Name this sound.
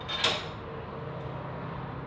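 knocks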